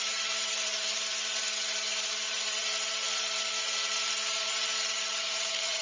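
Handheld angle grinder running at a steady speed: a constant whine over a hiss.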